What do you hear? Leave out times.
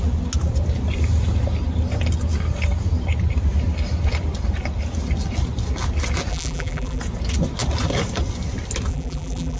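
Plastic fork clicking and scraping in a plastic takeout container while food is scooped and eaten, over a steady low hum of the car's cabin.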